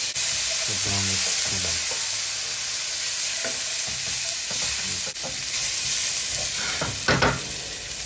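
Minced garlic sizzling in hot oil in a stainless steel pan as it is stirred with a spoon. Near the end there are a few sharp knocks of the spoon against the pan.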